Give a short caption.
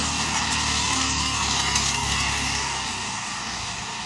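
Massey Ferguson 240 tractor's three-cylinder Perkins diesel engine running as the tractor drags a rear levelling blade through soil.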